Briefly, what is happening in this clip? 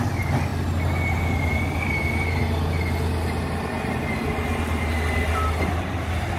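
Caterpillar 637C twin-engine scraper's diesel engines running steadily as it drives across the dirt.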